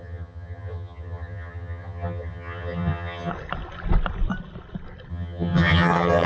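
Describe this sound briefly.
Shallow stream water splashing around a camera held at the surface, with two loud spells of rushing, gurgling water as the camera plunges under.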